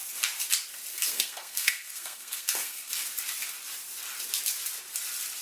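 Inflated gray 260 latex modelling balloon being handled and twisted into pinch twists: the stretched latex rubs and squeaks under the fingers in a dense run of scratchy noises, with a louder squeak about one and a half seconds in.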